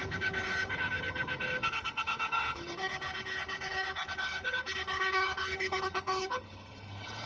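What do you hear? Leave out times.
Vintage tractors driving past with a low engine drone.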